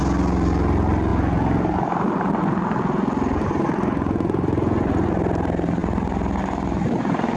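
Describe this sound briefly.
Bell Boeing V-22 Osprey tiltrotor hovering in helicopter mode: its two proprotors and twin turboshaft engines make a loud, steady rumble.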